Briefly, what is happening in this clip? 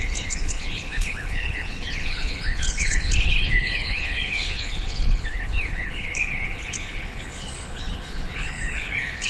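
Many small birds chirping and trilling over each other in forest, above low rustling and scattered knocks of someone moving through the undergrowth.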